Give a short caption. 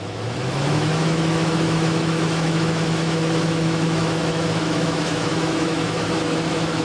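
Blower door fan (Blower Door 3, 110 V, with Ring A) pulling air out of a house.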